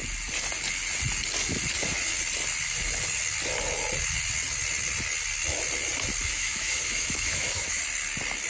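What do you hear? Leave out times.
Mountain bike rolling fast down a dirt singletrack strewn with dry leaves: steady tyre noise on dirt and leaves, with the bike rattling and ticking over bumps.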